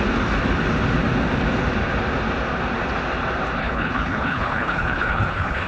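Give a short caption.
Freight train of rail tank wagons rolling past on its wheels and rails, a steady rumble.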